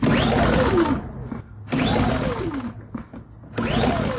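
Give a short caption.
Pulsar GX400BN dual-fuel inverter generator being pull-started on propane with the choke on, about five pulls. Each pull is a brief crank whose pitch falls away as the engine spins down without catching.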